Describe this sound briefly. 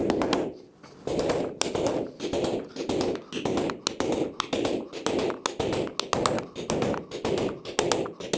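Claw hammer striking an impact socket to drive M6 prong T-nuts into recessed holes in an MDF spoilboard.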